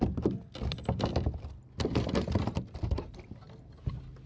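Irregular knocks and thumps against a plastic kayak hull as a small largemouth bass is landed and handled in the boat. The knocks come thick and fast at first and thin out after about three seconds.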